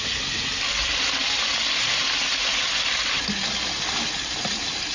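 Small stream gobies sizzling as they fry in lard in a metal wok, turned with chopsticks: a steady hiss that swells slightly about a second in, with a few light clicks.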